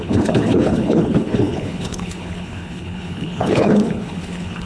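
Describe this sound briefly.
Air let out of a Ford 2000 tractor's front tyre through its valve stem, heard as short hisses, with clicks and knocks of hands handling the wheel.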